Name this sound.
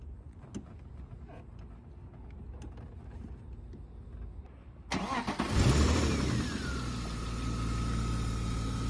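car engine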